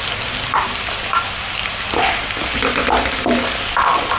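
Chopped onions frying in hot oil with garlic, sizzling with a steady hiss, as a wooden spoon stirs them. The spoon scrapes and knocks lightly against the non-stick pot several times.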